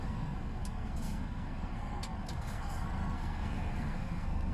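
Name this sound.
road traffic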